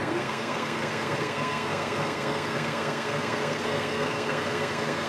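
Electric stand mixer running steadily at speed, its wire whisk beating a cake batter of butter, sugar and eggs in a stainless steel bowl: a steady motor whine with the whisk churning.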